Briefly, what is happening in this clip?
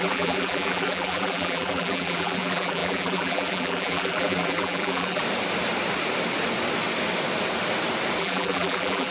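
Rain falling steadily on leaves and ground, a dense, even hiss with no let-up.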